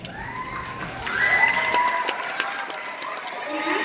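A group of children cheering and shouting, with long rising shouts that start just after the opening and again about a second in, over scattered clicks.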